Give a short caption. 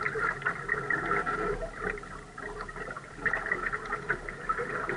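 Water gurgling and lapping against the hull of a Laser sailing dinghy moving in light air, with irregular small splashes.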